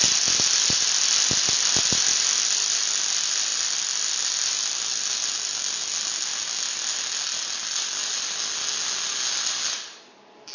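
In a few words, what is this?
welder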